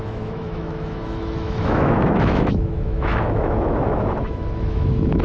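Wind buffeting the microphone in flight: a steady low rumble that swells into heavier gusts about one and a half seconds in and again in the second half.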